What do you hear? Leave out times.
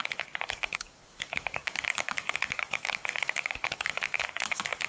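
Fast typing on a NuPhy Nos75 low-profile mechanical keyboard: a dense, continuous stream of keystroke clacks.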